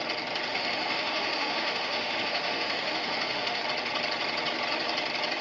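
1967 Rockwell 14-inch gearhead lathe running at its fastest speed: a steady, noisy whir of the headstock gears meshing and churning through their oil bath, splashing oil up onto the spindle bearings.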